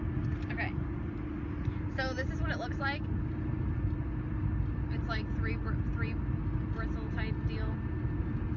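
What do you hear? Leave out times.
Car cabin noise while driving: a steady low road rumble with a faint engine hum, with short scattered sounds over it.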